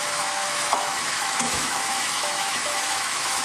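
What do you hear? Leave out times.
Shredded cabbage with minced chicken and bell pepper sizzling as it is sautéed in a frying pan and stirred with a metal spoon, with a few knocks of the spoon against the pan.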